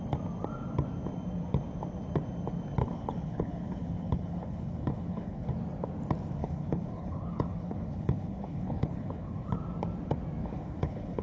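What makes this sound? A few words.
soccer ball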